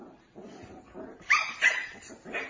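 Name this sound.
dog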